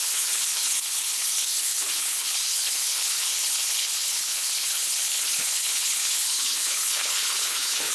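Vegetables sizzling in hot oil in a frying pan over a propane camp-stove burner: a steady, even hiss.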